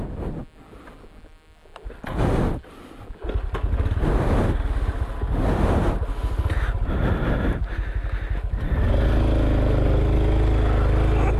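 Honda CT125's single-cylinder engine being started on a weak, nearly flat battery: a few short cranking attempts, then it catches about three and a half seconds in and runs. From about eight and a half seconds in it runs steadily under load as the bike moves off on the trail.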